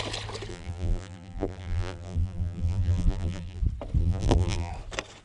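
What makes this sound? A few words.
fish splashing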